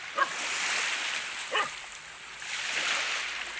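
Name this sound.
dog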